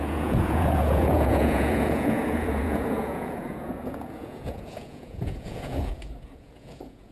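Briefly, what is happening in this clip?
A vehicle passing.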